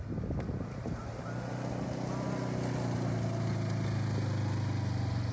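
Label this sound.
utv engine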